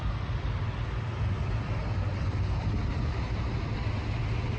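Heavy vehicles' engines running, a steady low rumble.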